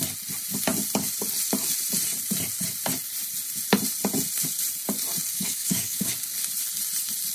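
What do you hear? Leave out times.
Fried rice sizzling in a non-stick frying pan as a wooden spatula stirs and tosses it, with a steady hiss and frequent quick taps and scrapes of the spatula against the pan.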